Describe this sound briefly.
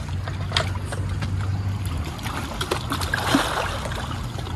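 Motorboat engine running with a steady low drone, its pitch shifting slightly a couple of times, over the wash and lapping of water.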